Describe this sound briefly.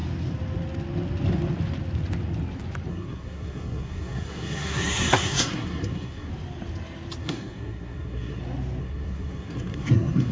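Scania coach driving, heard from inside the cabin.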